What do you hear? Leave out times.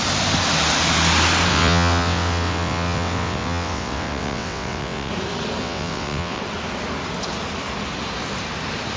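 Steady hiss of rain on wet pavement, with cars passing on the wet road: each pass is a swelling tyre hiss with a low rumble that rises and fades.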